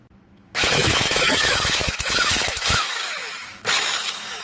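Impact wrench hammering on the primary clutch bolt of a Polaris Trail Boss 250 to undo it. A fast run of blows starts just under a second in and lasts about two seconds, the tool runs on without blows for another second, and a second short run comes near the end.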